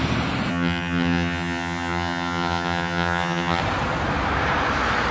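Steady low hum of an idling car engine and traffic noise, heard from inside a car's cabin through a dashcam microphone.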